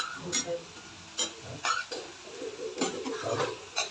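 Metal spatula stirring a thick shrimp curry in a pan, with a handful of sharp knocks of metal on the pan about a second apart.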